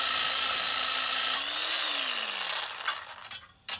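Reciprocating saw (Sawzall) running against a pickup's exhaust pipe to cut it off, with a steady motor whine. About two seconds in, the pitch lifts briefly and then falls away as the saw is released and winds down.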